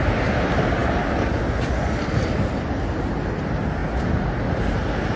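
Steady roar of city road traffic, with wind buffeting the microphone.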